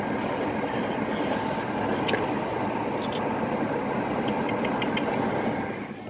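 Steady road and engine noise heard from inside a moving car's cabin, with a few faint ticks; it fades out near the end.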